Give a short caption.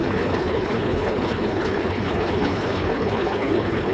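Freight train boxcars rolling past with a steady clickety-clack of wheels on rail joints.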